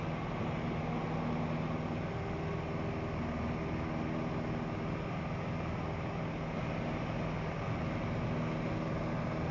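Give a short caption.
Steady drone of a light propeller aircraft's engine in level flight, heard from inside the cabin.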